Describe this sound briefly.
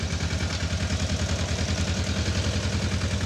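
Small engine of a motorized carrier cart running steadily, with an even, rapid pulse.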